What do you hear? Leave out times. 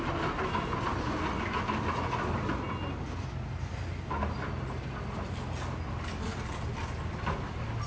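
Diesel engine of heavy earthmoving machinery running steadily.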